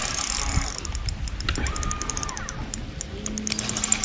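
Spinning fishing reel ticking in quick, uneven clicks as a hooked fish is played and reeled in, over a low rumble.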